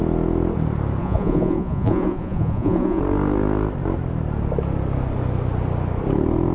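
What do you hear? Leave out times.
Yamaha Aerox 155 scooter's single-cylinder engine running in stop-and-go traffic, its pitch rising and falling as it speeds up and slows, over a heavy low rumble.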